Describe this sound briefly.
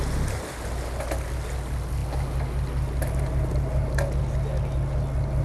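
A fishing boat's engine running steadily with a low rumble, with a few faint knocks over it.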